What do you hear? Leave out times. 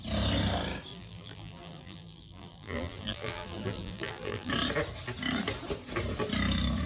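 Domestic pigs, a sow among them, screaming over and over in loud, irregular bouts.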